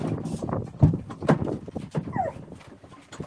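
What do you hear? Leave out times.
Irregular knocks and thumps of a horse being saddled in a trailer stall: a dressage saddle set onto the pad and the girth handled, with the horse's hooves shifting on the floor.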